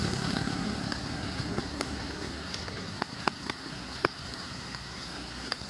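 A motor vehicle engine runs steadily, then fades away a little under halfway through. Underneath is a steady patter of rain with sharp drips and ticks, which stand out once the engine is gone.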